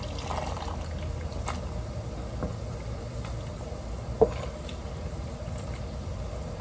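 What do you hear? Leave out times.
Cooked shrimp being tipped from a metal pot into a bowl and scraped out with a spatula: a few sharp knocks of utensil against pot.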